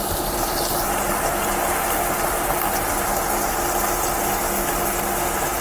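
Thick stir-fry sauce simmering in a nonstick wok: a steady low bubbling with a few faint crackles, over a faint steady hum.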